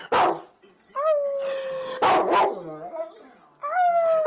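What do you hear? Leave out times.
Rottweiler howling. First come three long howls that slowly fall in pitch.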